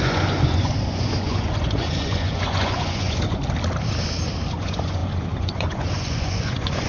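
Steady outdoor rumble and hiss of wind and river water at a rocky shoreline, with a few sharp clicks, the loudest about six seconds in.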